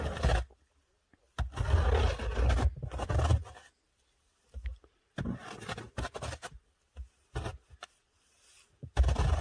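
Snow shovel scraping and pushing through snow in repeated strokes: one long push of about two seconds, then several shorter scrapes.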